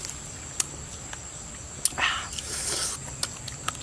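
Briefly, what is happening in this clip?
A steady high-pitched insect drone, with scattered short clicks and smacks from eating by hand: fingers picking at grilled fish and chewing.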